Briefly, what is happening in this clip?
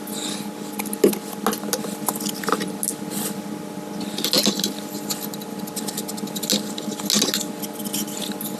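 Close handling sounds of a wool dauber rubbing acrylic sealer into a leather holster, with scattered sharp clicks and taps as the leather and tools are handled. A steady low hum runs underneath.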